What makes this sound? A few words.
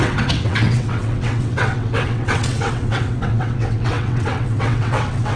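dog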